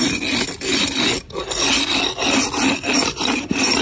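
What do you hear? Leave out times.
A steel jointing tool and trowel scraping and rubbing along the fresh mortar joints of a concrete block wall, finishing the joints.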